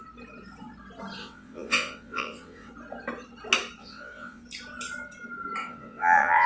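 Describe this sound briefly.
Spoon and fork clinking a few times against a plate.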